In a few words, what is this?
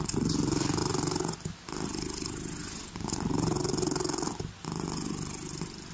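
cat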